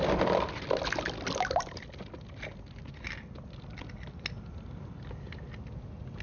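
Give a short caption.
Water splashing and dripping in a tub as hands reach in among floating plastic balls and lift out a wet toy truck, in three bursts.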